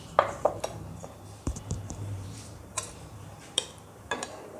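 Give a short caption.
A few sharp clinks and knocks of kitchen utensils.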